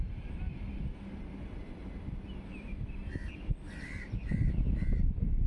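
A crow cawing in a run of four harsh caws about half a second apart in the second half, with one more right at the start. Under it a train rumbles on the tracks, growing louder near the end as the coach draws closer.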